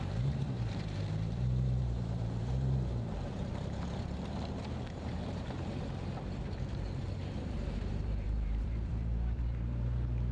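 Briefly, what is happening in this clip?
Engine of an old SUV running on wood gas made by a trailer-mounted wood-chip gasifier, as the vehicle pulls away and drives past.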